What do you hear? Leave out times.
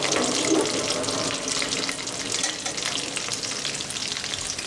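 Pieces of hilsa fish shallow-frying in hot oil in a wok: a steady sizzle full of fine crackling spatters.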